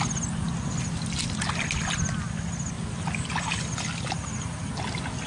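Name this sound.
water sloshing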